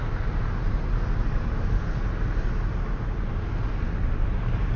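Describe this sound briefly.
Steady rumble of a car's tyres and engine while driving along a snowy road, heard from inside the cabin.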